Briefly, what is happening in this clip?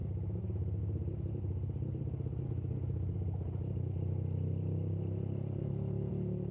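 Suzuki Satria FU motorcycle's single-cylinder four-stroke engine running steadily.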